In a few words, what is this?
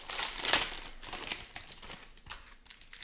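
foil wrapper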